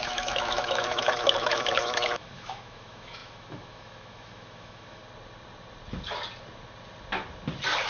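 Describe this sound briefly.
Water from a filter hose running and splashing into a plastic tote livewell, over a steady motor hum.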